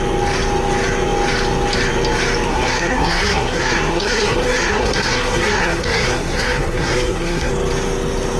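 A motor-driven oscillator cranking a spring and dynamics cart back and forth on an aluminium track. A steady motor hum runs under a rhythmic rolling rattle that comes about twice a second and swells in the middle.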